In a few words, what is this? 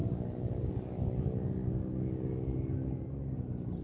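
engine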